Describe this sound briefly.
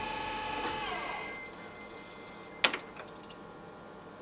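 Dyna Mechtronics DM 4400 CNC mill running.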